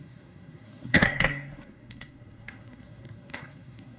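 Handling noise at a wooden lectern close to its microphone: two sharp knocks about a second in, then a few lighter clicks as things are set down and moved on the lectern.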